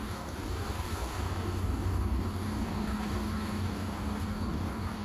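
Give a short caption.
A fishing boat's engine running steadily with a low rumble, under a wash of wind and water noise.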